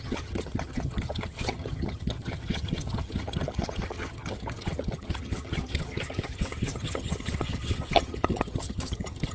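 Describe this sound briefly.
Ewe lamb sucking milk from a plastic nursing bottle: continuous wet slurping and gurgling of milk and air through the nipple.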